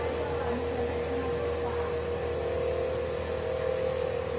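Automatic filter bag tubing and sewing machine running: a steady mechanical hum with a constant tone in it.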